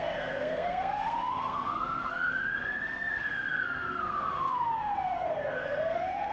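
Emergency vehicle siren wailing in slow sweeps, its pitch rising and falling over roughly five seconds per cycle.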